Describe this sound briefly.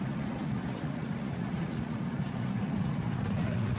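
A 1959 Ford Thunderbird's V8 running steadily as the car drives along, heard from inside the cabin with road noise.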